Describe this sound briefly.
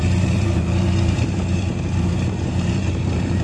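Steady, deep drone of marine diesel engines with an even hum, as a small tug tows the ship toward its berth.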